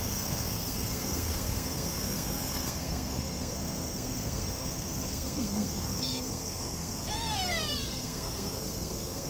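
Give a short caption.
Steady, high-pitched drone of insects.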